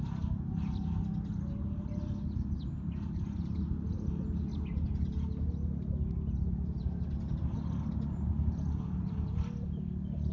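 Outdoor ambience: a steady low rumble with scattered short high bird chirps over it.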